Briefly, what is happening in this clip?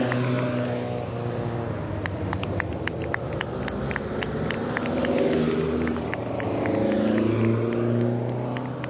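Several small race cars take a hairpin on a hill-climb one after another, their engines revving up out of the bend and dropping in pitch as each passes.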